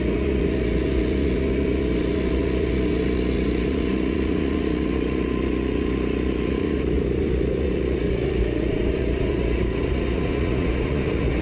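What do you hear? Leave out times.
Small single-cylinder ATV engine running steadily at cruising throttle, heard from the rider's seat.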